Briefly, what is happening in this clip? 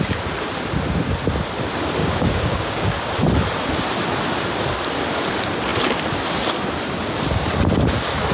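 Ocean surf washing and breaking on a rocky lava shoreline, a steady rush, with wind buffeting the microphone in several brief gusts.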